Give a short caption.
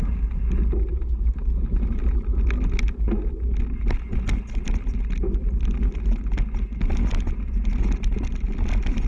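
Mountain bike ridden fast over a dirt and gravel trail: a steady low rumble of wind and tyres, with frequent knocks and rattles as the bike chatters over rough ground.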